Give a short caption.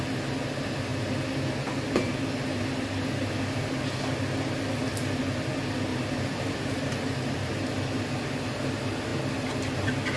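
A few light clinks of a ladle against a steel pot and a ceramic bowl as soup is scooped and served, over a steady machine hum like a kitchen fan.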